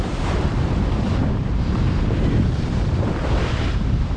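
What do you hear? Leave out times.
Wind buffeting the microphone: a steady low rush that rises and falls in gusts.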